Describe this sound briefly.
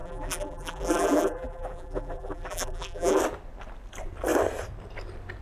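Close-up slurping of noodles in broth.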